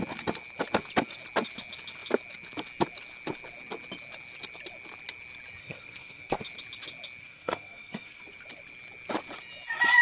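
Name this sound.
rooster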